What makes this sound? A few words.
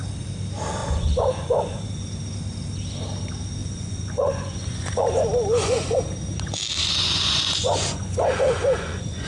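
animal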